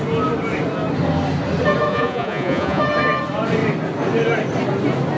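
Vehicle horns in street traffic sound short toots three or four times over the talk of a crowd.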